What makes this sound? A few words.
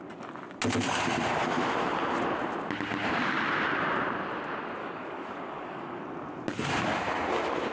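machine gun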